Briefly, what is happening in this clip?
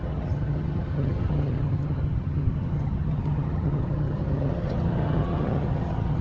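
Tuned Seat Leon Cupra 1P's turbocharged 2.0-litre four-cylinder engine and exhaust, heard from inside the cabin, pulling hard uphill, its pitch climbing and dropping through the gears.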